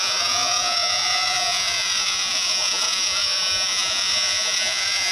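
Tarantula X6 quadcopter's small electric motors and propellers whining in flight, several steady tones that drift slightly up and down in pitch as the throttle changes.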